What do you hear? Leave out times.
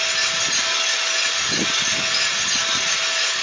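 Cormorant CR600 gas coffee roaster running mid-roast, just past dry end: a steady rasping rush of beans tumbling in the rotating drum and air from the fan, with a thin steady hum beneath it.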